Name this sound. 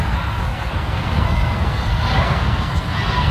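jet airliner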